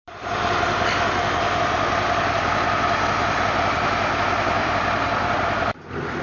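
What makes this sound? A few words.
car exhaust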